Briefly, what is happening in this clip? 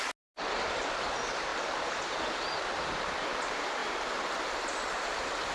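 Shallow, rocky river running over stones: a steady rushing of water.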